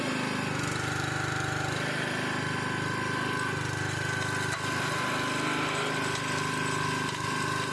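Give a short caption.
Small gas engine on a towed hydraulic log splitter running steadily throughout, its note shifting a few times as the splitter is worked through a round of firewood.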